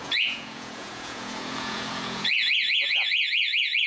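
Honda MSX125's single-cylinder engine idling as the anti-theft alarm's lock button is pressed, with a short rising chirp from the alarm. About two and a half seconds in, the engine cuts out and the alarm siren starts, a loud fast up-and-down wail of about four sweeps a second. The immobiliser has been triggered to stop a theft with a fake key.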